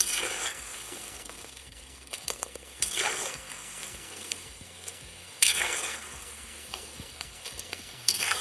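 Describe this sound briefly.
Potato wedges sizzling in hot oil in a cast-iron kazan.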